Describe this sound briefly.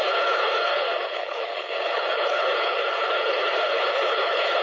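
FM receiver hiss from a Yaesu all-mode transceiver tuned to the ARISSat-1 satellite's 145.95 MHz downlink: a steady rush of static with a faint steady tone under it, the signal fading as the tumbling satellite turns.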